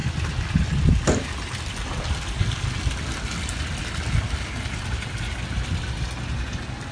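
Outdoor dockside ambience: uneven low wind rumble on the microphone over a steady hiss, with one sharp click about a second in.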